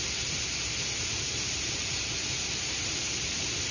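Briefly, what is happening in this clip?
Palm kernels pouring in a steady stream from a bunker chute into a steel truck bed: a continuous rushing hiss at an even level.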